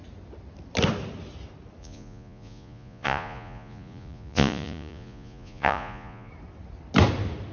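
Honor guard drill strikes: six sharp, unevenly spaced impacts, each followed by an echoing tail.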